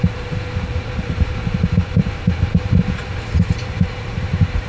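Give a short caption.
Steady drone of a river motor vessel's diesel engine heard inside the wheelhouse.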